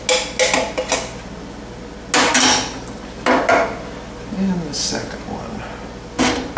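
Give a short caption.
Irregular clinks, knocks and scrapes of a metal spoon against tin cans and a metal strainer as canned corn is spooned out and drained.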